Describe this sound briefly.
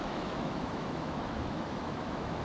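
A small boat's outboard motor running steadily.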